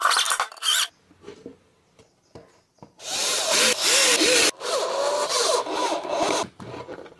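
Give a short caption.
Corded electric drill in short bursts, driving screws into melamine board. Later it runs longer, boring into the side of a melamine box, its pitch wavering under load.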